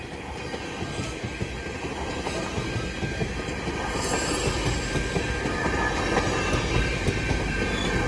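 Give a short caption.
GO Transit bilevel passenger train rolling through a level crossing, its wheels rumbling and clattering on the rails, with a few thin steady high tones above. The sound grows steadily louder throughout.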